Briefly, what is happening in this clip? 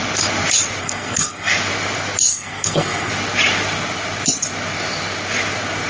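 Irregular clicking and tapping of a computer keyboard and mouse, about a dozen short clicks unevenly spaced, over a faint steady low hum.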